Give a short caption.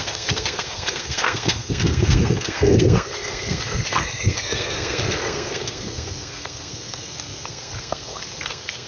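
Hooves of a Quarter Horse filly and a mare trotting on sand, a quick, uneven patter of hoofbeats.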